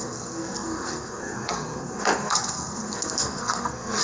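A few soft, sharp clicks and taps from handling a hobby knife and a small paper cut-out and laying them down on a cutting mat, the loudest tap about two seconds in.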